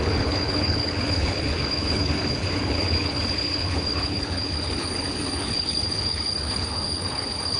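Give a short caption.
A long freight train of tank wagons behind an electric locomotive rolling past, building steadily louder with a low rumble of wheels on rail.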